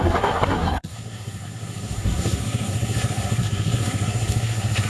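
A 4x4 pickup driving on a dirt road for about a second, then after a sudden cut a small engine running steadily with a low, even pulse.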